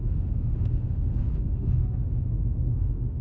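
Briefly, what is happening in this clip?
Steady low rumble inside a jet airliner's cabin during landing.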